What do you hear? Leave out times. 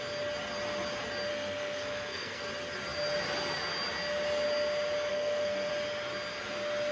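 Bissell Pet Pro upright carpet cleaner running steadily while it is worked over shag carpet. Its motor gives a constant whine, and the loudness rises and falls slightly.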